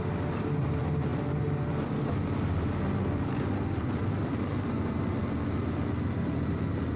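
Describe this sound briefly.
Yamaha Ténéré 700 motorcycle's parallel-twin engine running steadily while the bike is under way.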